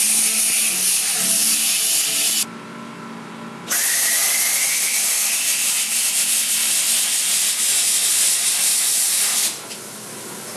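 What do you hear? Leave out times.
Hand-held air plasma cutter cutting steel C-channel: a loud, steady hiss of arc and air in three long runs, each starting with a thin rising whistle. Between them are a short pause and a quieter stretch with a couple of sharp knocks.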